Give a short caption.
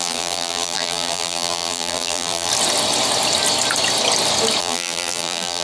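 Aquarium water trickling and splashing steadily at the churned surface, with faint small ticks scattered through it.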